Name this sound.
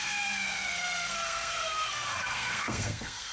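circular saw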